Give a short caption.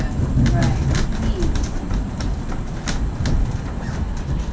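Duquesne Incline funicular car running down its cable-hauled track, heard from inside the car: a steady low rumble with frequent rattles and clicks.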